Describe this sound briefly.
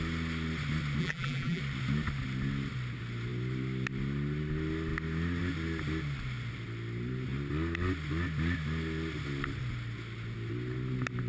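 2010 Arctic Cat Z1 Turbo snowmobile's turbocharged four-stroke twin running under way on a trail.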